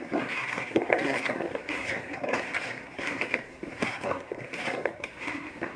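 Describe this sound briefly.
Diced raw potato cubes being tossed and mixed by hand in a plastic bowl.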